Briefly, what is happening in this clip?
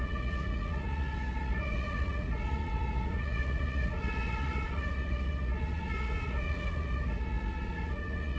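German two-tone fire engine siren (Martinshorn, "tatütata") alternating between a high and a low note in a steady repeating cycle, over the low rumble of the moving vehicle's engine and tyres.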